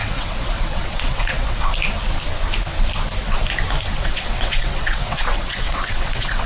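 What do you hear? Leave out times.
White Pomeranian chewing a crispy chicken cheese cutlet: quick, irregular crunches and bites.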